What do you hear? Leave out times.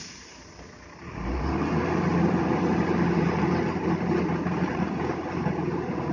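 Hino 500 concrete mixer truck's diesel engine revved up and held high while the truck stands still, as when driving the drum to unload concrete.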